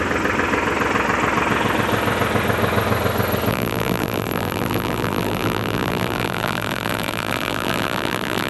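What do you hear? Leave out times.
Sonalika S50 tractor's three-cylinder water-cooled direct-injection diesel engine running steadily, swelling a little louder at times.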